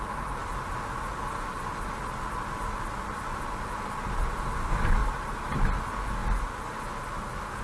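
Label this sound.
car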